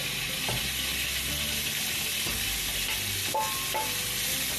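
Diced salt pork sizzling and spattering as it hits a smoking-hot pan of fat. A few sharp metallic clinks ring out over the steady sizzle, the loudest about three and a half seconds in.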